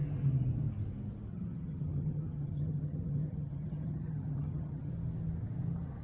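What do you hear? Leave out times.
Road traffic on the streets around the square.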